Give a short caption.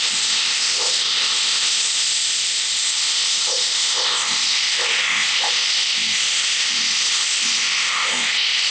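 Three-cylinder LMS Jubilee 4-6-0 steam locomotive starting away with its cylinder drain cocks open, a loud steady hiss of steam throughout.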